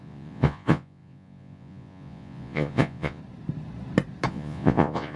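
Claw hammer striking a wood chisel, a series of sharp, irregularly spaced knocks, coming faster in the second half, as the chisel knocks out the waste between saw kerfs to cut a notch in a wooden board.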